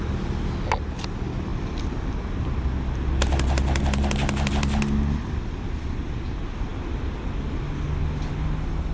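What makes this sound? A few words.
car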